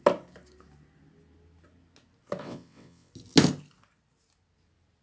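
Small cardboard product boxes handled and set down on a table: a sharp knock just after the start, a short clatter at about two and a half seconds, and the loudest knock at about three and a half seconds.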